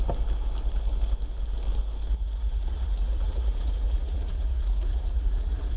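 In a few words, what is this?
model train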